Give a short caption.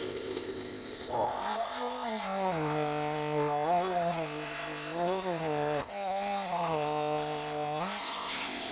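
Two-stroke petrol chainsaw cutting through a coconut palm trunk.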